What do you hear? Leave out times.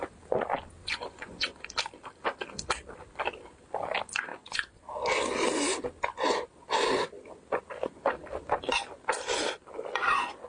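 Close-miked chewing and wet mouth smacking on mouthfuls of rice, many short sharp clicks in quick succession, with a metal spoon now and then scraping and clinking in the bowl.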